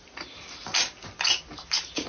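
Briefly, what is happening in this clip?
Close-up mouth sounds of a person eating chicken gravy with the fingers: chewing with a series of sharp, wet lip smacks.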